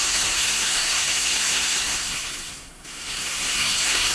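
Waterfall spraying down a rock face: a loud, steady hiss of falling water that dips briefly about three seconds in, then comes back.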